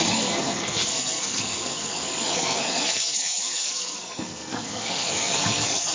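Automatic scaffolding-column welding machine running: a steady hissing noise from the welding heads and machinery, cutting off suddenly near the end.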